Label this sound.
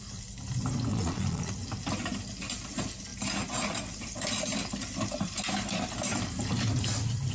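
spoon in pan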